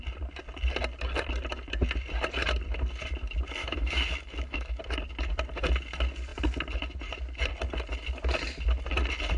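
Handling noise on a rifle-mounted action camera as the player moves: many irregular clicks, knocks and rattles of the gun and gear over a steady low rumble.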